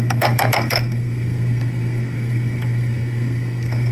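Glass test tube being shaken in a plastic test-tube rack, clinking about six times in quick succession in the first second and once faintly near the end.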